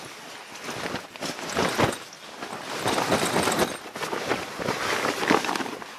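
Green sleeping bag and camouflage bivy cover rustling and swishing as they are pulled about and climbed into, in uneven bursts of fabric noise, loudest in the middle.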